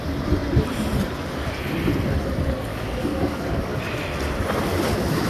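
Wind buffeting the phone's microphone in uneven gusts, over the wash of small sea waves against the rocks.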